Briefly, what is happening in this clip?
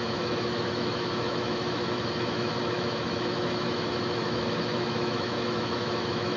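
Aeon Mira 9 CO2 laser engraver running while it engraves: a steady machine whir with a steady low hum and a faint high whine through it.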